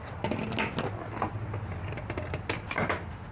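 Dog gnawing a frozen-solid deer leg: irregular sharp clicks and knocks of teeth on bone and of the leg bumping the brick, about eight of them, the loudest about three seconds in.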